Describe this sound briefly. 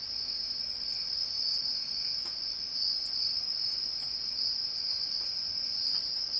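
A steady, high-pitched, insect-like chirring drone, like crickets, that never lets up, with a faint low pulsing hum under it.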